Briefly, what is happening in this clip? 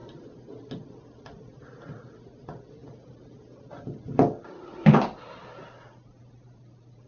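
Scattered clicks and light knocks of small plumbing fittings being handled and pushed onto a cut copper pipe stub for a tub spout.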